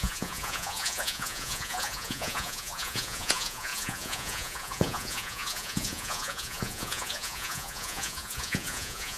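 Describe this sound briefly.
Water dripping in a cave: many separate drops, some deeper and some sharper, falling irregularly over a steady trickle of running water.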